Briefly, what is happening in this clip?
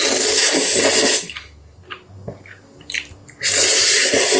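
A man slurping Chapagetti noodles.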